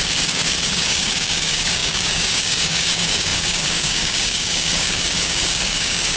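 Flexwing microlight trike in flight on its landing approach: a steady rush of wind with the engine running low underneath it.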